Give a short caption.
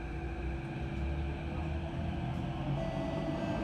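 Metro train pulling away from a station: a steady rumble and hum growing louder.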